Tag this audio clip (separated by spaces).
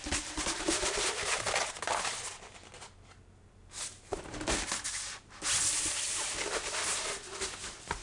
ancient-maps treasure-map thick-paper-maps rolled-paper